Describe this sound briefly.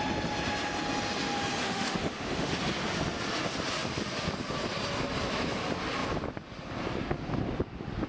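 Vietnam Airlines Boeing 787-9's twin jet engines at take-off power, passing low overhead.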